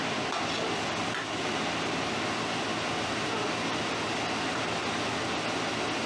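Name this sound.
background noise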